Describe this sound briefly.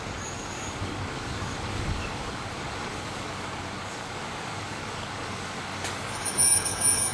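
Cabin sound of a KiHa 38 diesel railcar heard from above its DMF13HS diesel engine: a steady running noise.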